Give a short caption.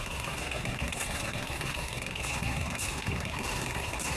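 1985 Kubota KH35 Bullpet mini excavator's diesel engine idling steadily.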